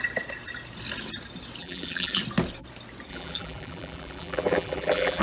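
Cooling water draining from a plastic bowl of hard-boiled eggs into a stainless steel sink, trickling and dripping, with a few light clicks. A sharp knock near the end.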